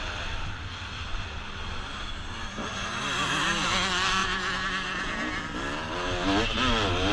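1996 Kawasaki KX250's single-cylinder two-stroke engine being ridden hard, its pitch rising and falling again and again with throttle and gear changes, over a heavy low rumble of wind on the microphone.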